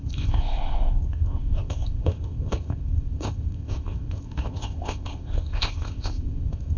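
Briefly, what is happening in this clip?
Close-up chewing and biting of fried chicken and rice, a steady stream of small crunchy, moist clicks.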